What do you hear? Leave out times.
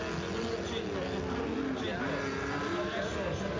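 Two Chevrolet Corvette V8s revving at a drag-strip start line.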